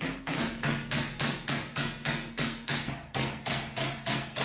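A small hammer tapping fast and evenly, a little over three blows a second, peening the metal rivet pins through a dagger's walnut handle on an anvil.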